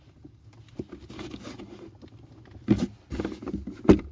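Plastic car interior trim being handled and prised at by hand: irregular scraping and rustling with a few sharp knocks, the loudest about four seconds in.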